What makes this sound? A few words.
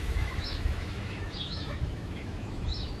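bird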